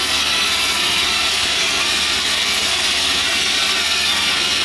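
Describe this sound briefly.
Band sawmill running steadily, its blade ripping sengon timber into battens.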